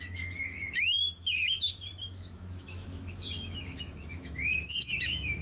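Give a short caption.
Orange-headed thrush singing: a long run of quick, varied whistled and chattering phrases with short pauses between them, over a steady low hum.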